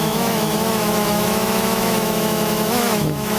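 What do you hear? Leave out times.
DJI Phantom 2 quadcopter's motors and propellers humming steadily, heard from the camera on board.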